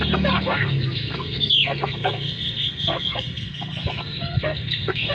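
Brugo hens, red junglefowl crosses, clucking in short, scattered notes as they peck at feed, with one louder, sharper call that falls in pitch about one and a half seconds in.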